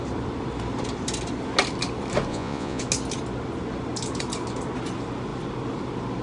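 Scattered light clicks and taps, clustered in the middle few seconds, over a steady low hum.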